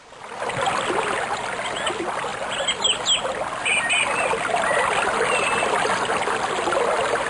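Steady rushing noise like running water, with a few brief high chirps about two and a half to four seconds in.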